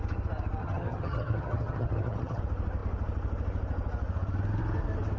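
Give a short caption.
Motorcycle running slowly in low gear, a steady low engine and wind rumble on the camera microphone.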